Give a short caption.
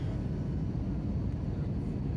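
Steady rumble of an airliner's engines and airflow heard inside the passenger cabin.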